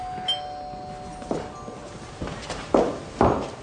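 A doorbell chime rings, its tones fading over about two seconds. It is followed by several soft thumps in the second half.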